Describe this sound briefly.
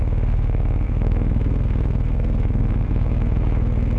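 A car's engine and road noise picked up by a dashcam microphone inside the cabin: a loud, steady low rumble with rattling.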